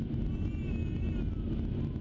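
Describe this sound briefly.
Steady, loud cabin noise of a Boeing 737-700 in flight, the roar of its CFM56-7B engines and the airflow heard from a window seat over the wing.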